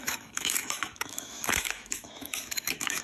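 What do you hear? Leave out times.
Clear plastic toy packaging being torn open and crinkled by hand, with many sharp crackles and clicks.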